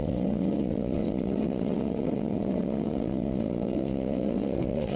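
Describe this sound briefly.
Dirt bike engine running hard along a trail, its revs rising and falling with throttle and gear changes.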